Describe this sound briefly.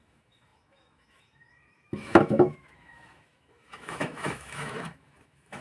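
Wooden planks being slid and dragged across the rim of a metal basin and against each other, in a run of irregular scrapes with a few short knocks.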